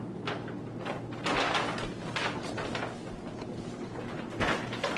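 A plastic shopping bag rustling and crinkling as a toddler handles it, in several irregular spells, the longest about one and a half seconds in.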